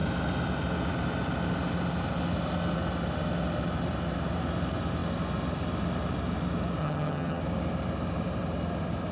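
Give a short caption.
Heavy truck's diesel engine running steadily as it hauls an oversized load on a multi-axle trailer, with a dense drone that slowly fades as it moves away.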